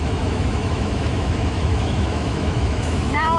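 Steady low rumble of road noise inside a moving car's cabin.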